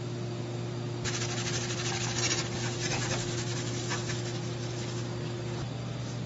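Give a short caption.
Pink plastic coin-chocolate molds handled on a wooden board.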